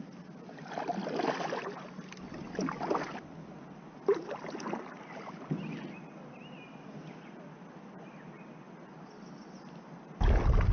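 Water on a packraft: short, irregular splashes and drips against the inflatable hull and paddle. About ten and a half seconds in, a much louder low rumble cuts in abruptly as paddling resumes.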